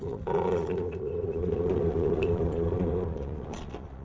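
Fluorescent ceiling light fixture being handled: metal clicks and rattles over a steady hum that starts suddenly about half a second in and dies away after about three seconds.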